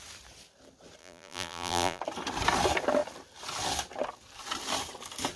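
Berry-picking scoop raking through bilberry bushes: repeated rustling swishes of leaves and twigs, starting about one and a half seconds in.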